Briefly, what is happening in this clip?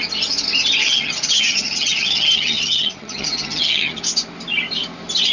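A large flock of budgerigars chattering together, a dense stream of short chirps, warbles and squawks.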